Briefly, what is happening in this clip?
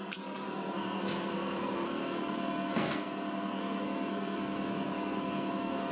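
Hammer blows on a steel tube used as a drift, driving the old cutless bearing out of a boat's P-bracket held in a bench vise.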